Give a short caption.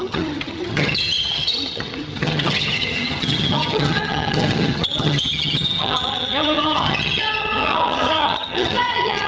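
A basketball bouncing and hitting the hard floor of a sports hall during a game, with players' voices calling out, echoing in the hall. The sharp knocks come irregularly.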